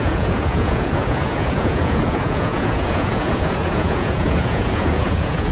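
Yamaha NMAX scooter with an RS8 aftermarket CVT, riding at a steady speed: the engine and drivetrain drone under a steady rush of wind and road noise.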